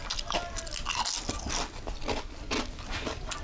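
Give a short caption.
Crisp papad crunching between the teeth: repeated bites and chewing crackle throughout.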